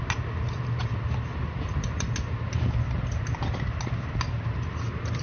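Scattered light clinks and scrapes of a spoon against a steel bowl as ground chana dal powder is handled, over a steady low hum.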